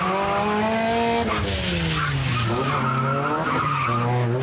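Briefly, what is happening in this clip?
Cars drifting: engine revving that rises and falls again and again with the throttle through the corners, and tyres squealing in long stretches while they slide sideways.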